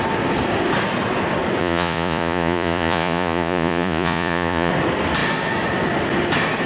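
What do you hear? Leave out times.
Fully hydraulic open-die forging hammer striking hot steel in a forge shop.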